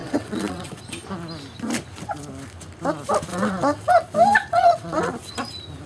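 German Shepherd puppies yipping and whining at play, with a run of short, high calls that bend up and down from about two and a half to five seconds in.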